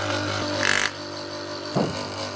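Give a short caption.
A motor-driven machine running steadily with a low hum, broken by a few sharp clicks.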